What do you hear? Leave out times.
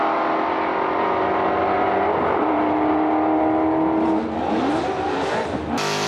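Drag launch: a blown big-block Chevy V8 pickup and another car accelerate hard down the strip, their engines fading as they pull away.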